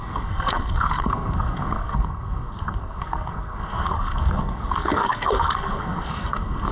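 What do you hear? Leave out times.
Sea water lapping and sloshing against a fishing kayak's hull, a steady low wash broken by a few small splashes and knocks.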